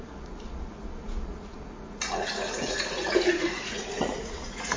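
Dye liquor being poured into a glass jar, the liquid splashing and running in from about two seconds in.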